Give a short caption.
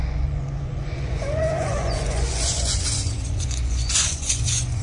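Chickens scratching in dry fallen leaves.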